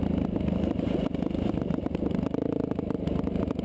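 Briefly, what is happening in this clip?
Dirt bike engine running hard under the rider, its pitch climbing and dropping again and again as the throttle is worked and the gears change.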